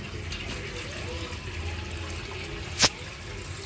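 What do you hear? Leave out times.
Water from a garden hose pouring steadily into a large, partly filled aluminium cooking pot.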